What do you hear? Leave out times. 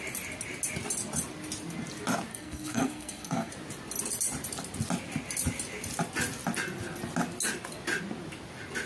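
Close eating sounds of rice and curry eaten by hand: many wet mouth clicks and smacks from chewing, with a few short, faint whines now and then.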